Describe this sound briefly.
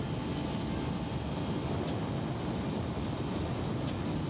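Yamaha Sniper 150 underbone's single-cylinder engine at full throttle.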